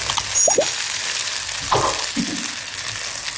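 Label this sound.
frying pan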